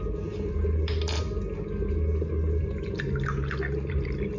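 Liquid poured from a plastic bottle into a small glass, trickling and dripping, with a single sharp click about a second in.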